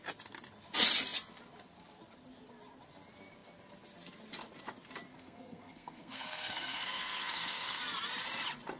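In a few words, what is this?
cordless drill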